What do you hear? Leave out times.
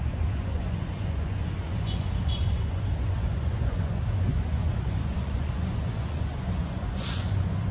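Steady low rumble of road traffic.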